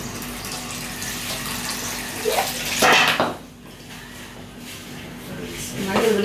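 Coconut water running from a knife-cracked coconut into a stainless steel bowl, with a louder gush a little under three seconds in as the shell splits into halves. A person's voice near the end.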